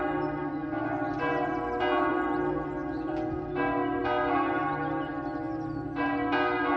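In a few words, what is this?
church bell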